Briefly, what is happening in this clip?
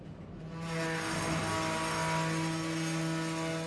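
Freight train of empty auto-rack cars rolling slowly past, its wheels rumbling on the rails.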